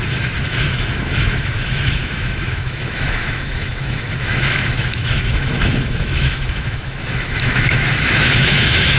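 Wind buffeting an action camera's microphone during a downhill ski run, with the hiss and scrape of skis on packed snow swelling and fading through the turns, heavier in the second half.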